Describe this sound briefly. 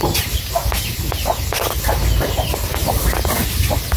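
Chickens clucking faintly in short scattered calls, with a few sharp clicks.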